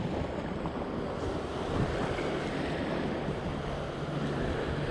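Sea surf washing over a rock shelf and waves breaking on the reef, a steady wash of water noise, with wind buffeting the microphone.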